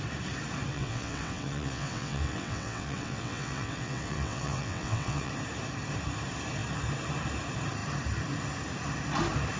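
Hot air rework station blowing steadily through its nozzle onto a circuit board, heating it to melt the solder holding a micro USB port, with a low hum under the rush of air. A single sharp click about nine seconds in.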